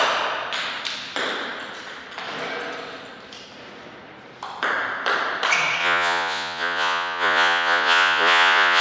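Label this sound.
table tennis ball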